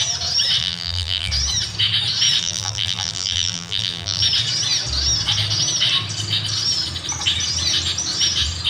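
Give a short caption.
Small birds chirping rapidly and without pause, a lure recording of bird calls played from an MP3 player to draw wild birds down to the trap. A low, uneven rumble of wind on the microphone runs underneath.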